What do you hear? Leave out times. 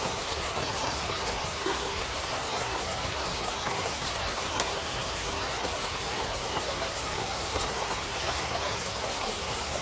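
Heavy rain falling steadily and splashing into water pooled on a flat surface. The patter is dense and even, with crisp single drop hits standing out all through.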